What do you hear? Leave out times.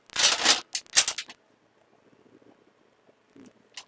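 Clatter and rustling of hand tools and metal parts being handled while an engine mount is fitted to a motorcycle frame.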